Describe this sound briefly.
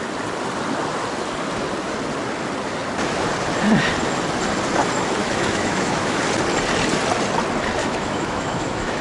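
Mountain stream running over rocks and small riffles: a steady, even rush of water.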